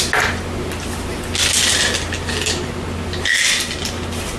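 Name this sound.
cutlery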